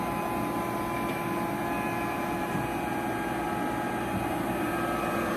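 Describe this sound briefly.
Okamoto IGM-1E internal grinder switched on and running.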